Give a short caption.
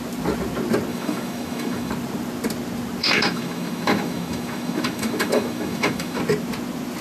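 Small clicks and taps of plastic connectors and cables being handled inside an open PC case as the CPU fan's cable is plugged into the motherboard.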